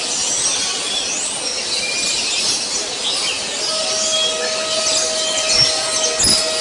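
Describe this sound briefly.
Many birds chirping and calling in quick, overlapping short notes.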